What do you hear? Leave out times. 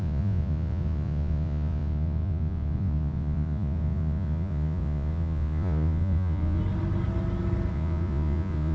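Fishing boat's engine running steadily as the boat moves slowly through the harbor.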